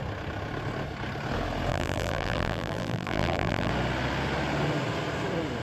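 Sonalika DI 55 DLX tractor's diesel engine working steadily under load while pulling a KS super seeder. The sound shifts abruptly about three seconds in, and voices come in near the end.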